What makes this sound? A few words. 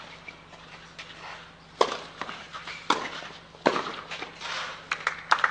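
applause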